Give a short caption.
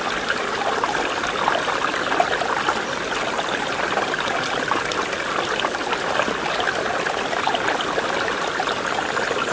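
Small mountain stream trickling and splashing over a low cascade between rocks, a steady, even flow of water.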